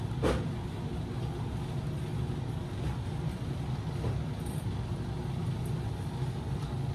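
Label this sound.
ambient noise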